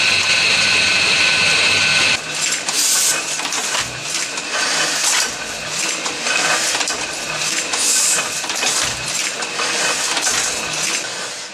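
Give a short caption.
Printing press running: rollers turning and the mechanism clattering.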